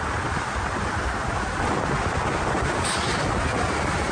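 Steady rush of wind and tyre noise from a car driving along a highway, heard from inside the car, with a short louder gust of hiss about three seconds in.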